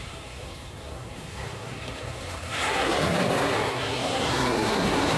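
Sea waves washing onto a sandy beach, with a louder surge of surf about two and a half seconds in. Wind buffets the phone's microphone.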